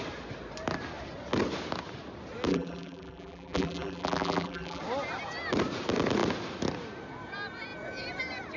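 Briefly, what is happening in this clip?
Fireworks display.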